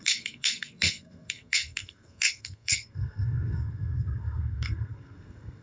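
Plastic disposable lighter being clicked about ten times in quick succession over the first three seconds, then a low rumble for about two seconds with one more click, as the lighter is held to nylon macrame cord to melt a cut end and fuse it back on.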